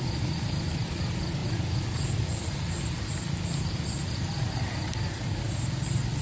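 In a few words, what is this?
outdoor ambience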